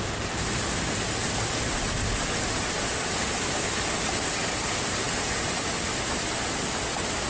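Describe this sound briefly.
Light rain falling on roofs: a steady, even hiss with faint scattered drop ticks.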